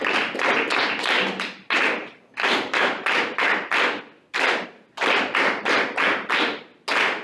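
A class of students clapping a written rhythm of eighth and quarter notes together, about three to four claps a second with short breaks roughly every two and a half seconds. A few of the eighth notes land off the beat.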